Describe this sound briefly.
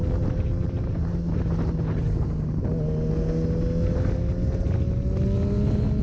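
Inline-four sport motorcycle engine under way, with wind noise: the engine pitch holds, sinks slowly as the bike rolls off the throttle.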